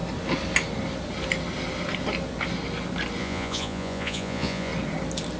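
A person chewing a bite of soft, chewy Chips Ahoy cookie with the mouth closed: faint, scattered small mouth clicks.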